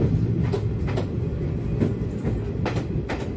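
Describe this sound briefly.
Passenger train coach running along the track, heard from its open doorway: a steady deep rumble with a few sharp wheel clacks over rail joints.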